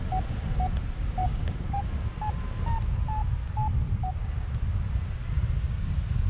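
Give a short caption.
Airflow rushing over the microphone of a flying paraglider.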